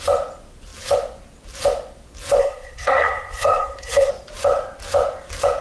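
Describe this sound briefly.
Chef's knife slicing a rolled bundle of collard green leaves into fine chiffonade, each stroke ending in a knock on the wooden cutting board.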